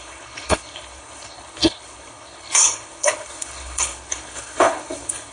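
A faint trickle of tea poured through a mesh tea strainer, then sharp metallic clinks and knocks from about two and a half seconds in, four in all, as the steel saucepan and strainer are put down.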